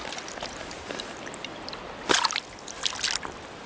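Shallow river water sloshing and trickling close to the microphone as a caught rainbow trout is lowered back into the river for release. Two short splashes come about two and three seconds in.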